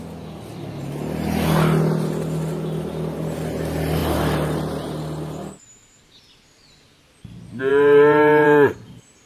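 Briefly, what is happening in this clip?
Cattle mooing.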